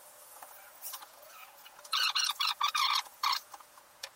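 Hand lay-up of epoxy-wet fiberglass cloth on a boat hull: a gloved hand and resin brush working the cloth, heard as a quick run of about five rustling, scraping strokes about two seconds in.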